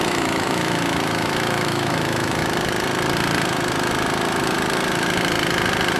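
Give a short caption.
Half-inch pneumatic impact wrench hammering steadily in reverse against a torque dyno during a timed max-torque run.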